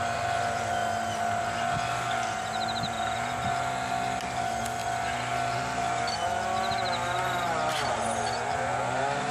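Distant road traffic: vehicle engines running steadily, one rising and falling in pitch as it passes near the end, with a few short high trills now and then.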